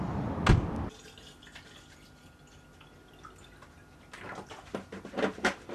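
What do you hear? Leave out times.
Washing up at a kitchen sink: dishes and glassware clinking and knocking.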